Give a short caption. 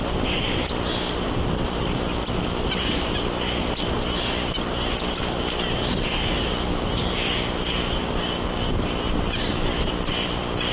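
Nuthatches calling: a scattered string of short, very high chips.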